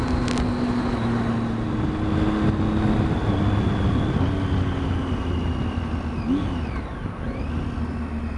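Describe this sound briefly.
Triumph Tiger 800 XCx's three-cylinder engine pulling the bike along a dirt road.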